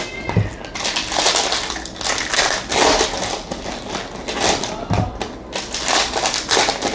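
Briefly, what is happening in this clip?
Foil trading-card pack wrappers crinkling and tearing as packs are opened by hand, with the cards inside being handled: a dense, irregular run of sharp crackles and snaps.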